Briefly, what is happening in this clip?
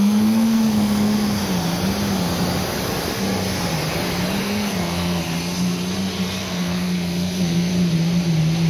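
A pulling tractor's engine running hard and loud as it hauls a weight sled down the track.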